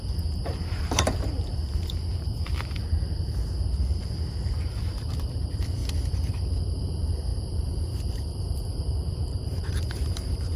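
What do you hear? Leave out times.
Steady insect chorus: a few unbroken high-pitched drones at different pitches over a low rumble, with a few faint, scattered taps.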